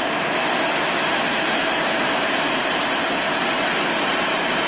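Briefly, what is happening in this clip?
Boeing 777-300's Rolls-Royce Trent 892 turbofan engines running at taxi power.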